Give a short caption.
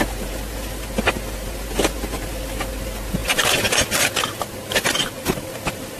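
Utensil scraping and knocking against a plastic bowl and a metal springform pan as thick chocolate cake batter is spooned in: scattered clicks and knocks. A faint steady hum underneath.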